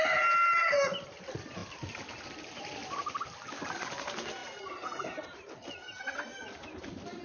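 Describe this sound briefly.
Chickens clucking.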